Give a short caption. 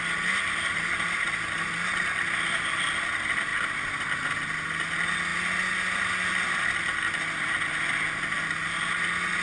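Arctic Cat two-stroke snowmobile engine running under way on the trail, its pitch rising and falling again and again as the throttle is worked, over a steady rushing noise.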